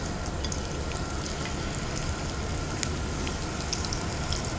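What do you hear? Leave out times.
Paneer spring rolls deep-frying in oil at medium heat in a kadai: a steady sizzle with scattered small pops and crackles.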